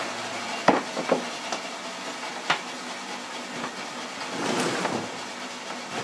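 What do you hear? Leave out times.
Band saw running and cutting a wooden ladle blank along a curve, a steady whine with the cutting noise rising and falling.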